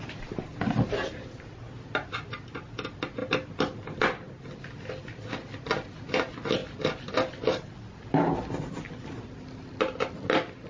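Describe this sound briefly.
Small Torx T6 screwdriver working the screws of a Mac mini's aluminium inner plate: a long run of light metallic clicks and scrapes as the bit seats and turns in the screw heads. A few sharper taps stand out.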